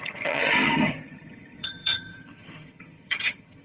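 Metal lid being set onto a cooking pot: a loud scraping rush about half a second in, then two metal clinks that ring briefly, and a shorter scrape near the end.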